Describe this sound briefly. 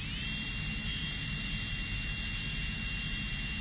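High-speed air-turbine dental handpiece with a burr, cutting a molar's cavity preparation.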